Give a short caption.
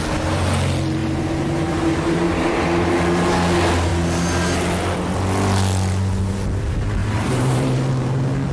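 Classic sports and racing car engines driving past one after another, each swelling as it nears and fading as it goes.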